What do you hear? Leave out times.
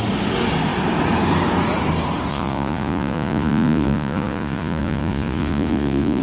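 City transit bus approaching along the street, its engine humming steadily over general traffic noise.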